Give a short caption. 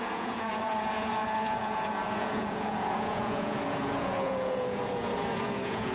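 A field of race cars, classic Mini Coopers among them, running past at racing speed. Several engine notes overlap, each rising and falling in pitch as the cars accelerate and pass.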